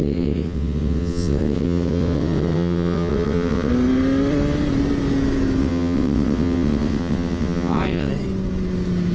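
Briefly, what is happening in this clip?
Sport motorcycle engine heard from the rider's seat.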